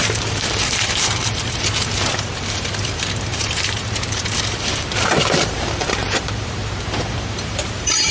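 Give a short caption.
Small metal parts and hand tools clinking and rattling while a small grease fitting is picked up and threaded in by hand.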